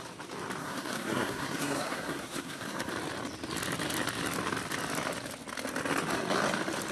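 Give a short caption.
Small wheels of a pulled shopping trolley rattling over a wet concrete path.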